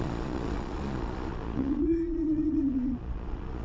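BMW R1200C motorcycle riding along: the boxer twin's low steady drone under heavy wind rush on the microphone. A short wavering hum sounds about halfway through.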